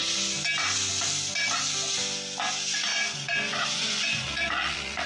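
Steel spatula stirring and scraping grated coconut and onion around an aluminium pot, about one stroke a second, over a light sizzle of frying. The mixture is being sautéed in oil with tempering spices.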